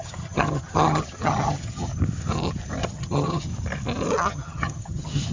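Dutch Shepherd x Belgian Malinois puppies vocalizing in short, repeated bursts as they play-fight.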